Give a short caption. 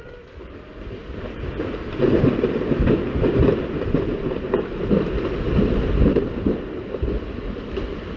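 An axe-cut tree's trunk cracking in a quickening series of sharp snaps as the last fibres of the hinge give way.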